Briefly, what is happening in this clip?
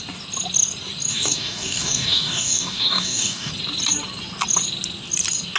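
Insects in the surrounding field chirp in a steady, evenly repeating high pulse throughout. Close-up chewing and mouth clicks of someone eating boiled pork and crisp lettuce run alongside.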